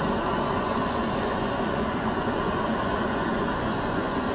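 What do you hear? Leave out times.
Steady rumble of jet aircraft noise with a thin, high, steady whine from an Airbus A320 under pushback by a tow tug.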